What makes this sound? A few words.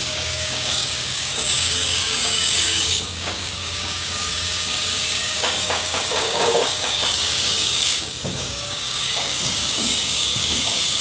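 hiss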